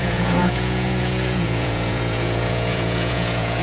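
Heavy engine running steadily at raised revs, powering the concrete pump that pushes concrete out through the hose.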